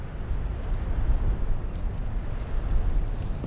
Mospalomas dunes, Gran Canaria, wind in brushes
San Bartolomé de Tirajana, Las Palmas, Spain, 29 January